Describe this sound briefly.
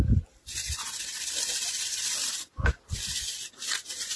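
A toothbrush scrubbing small toy parts in soapy water. The scrubbing comes in stretches of quick strokes broken by short pauses, with a few light knocks.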